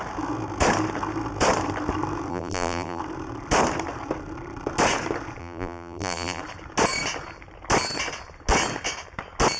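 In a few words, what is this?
pistol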